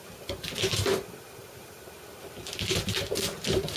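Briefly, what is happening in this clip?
A kitten's claws clicking and skittering on a vinyl floor as it scrambles and spins in circles, in rapid irregular runs of clicks with a few louder scuffles.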